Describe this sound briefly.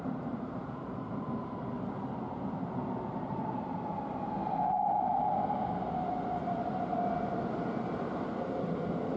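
A Keihan 13000-series electric commuter train pulls into the platform and slows to stop. The rumble of its wheels on the rails grows louder, and a whine from its motors falls slowly in pitch as the train slows.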